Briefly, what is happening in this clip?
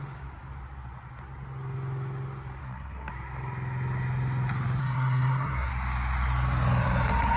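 Car traffic on the road: a steady low engine hum.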